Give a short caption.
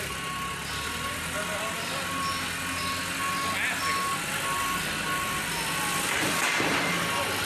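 Forklift reversing alarm beeping evenly at one pitch over the steady low running of its engine.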